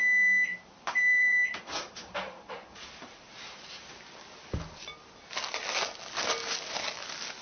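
Microwave oven's end-of-cycle beeps, two long steady tones, the loudest sound here. About four and a half seconds in comes a dull knock as a glass bowl is set down on a cork trivet, followed by cling film crinkling as it is peeled back off the bowl.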